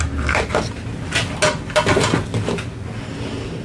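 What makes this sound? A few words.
plastic case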